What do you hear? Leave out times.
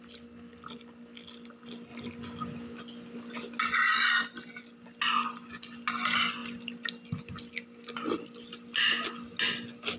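Metal spoon scraping and clinking against a stainless steel pot and dishes in scattered bursts, with one sharp clink later on, over a steady low hum.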